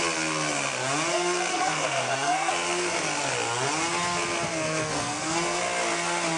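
Chainsaw engine running at high speed, its pitch dipping and rising again and again.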